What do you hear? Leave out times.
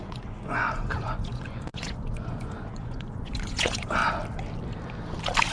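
A hooked redfish thrashing at the surface beside a kayak, throwing water in several separate bursts of splashing.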